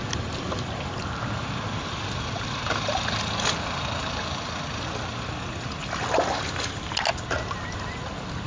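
Small fish splashing and flicking in shallow water trapped inside a net enclosure: scattered little splashes over a steady low rumble, with two sharp splashes close together about seven seconds in.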